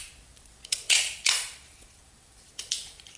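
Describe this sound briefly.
A metal tool scraping and clicking against a plastic toy makeup palette as pressed eyeshadow is dug out, in short, irregular scrapes with pauses between them.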